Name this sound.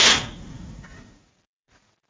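breath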